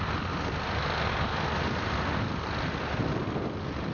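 County 1454 four-wheel-drive tractor's six-cylinder diesel engine running steadily under load while pulling a plough through the soil.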